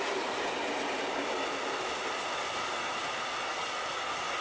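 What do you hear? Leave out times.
Freight train passing.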